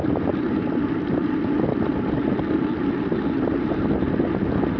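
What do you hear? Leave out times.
Steady wind rushing over the microphone of a bicycle-mounted Garmin VIRB action camera, mixed with tyre noise on asphalt, while riding at about 20 km/h.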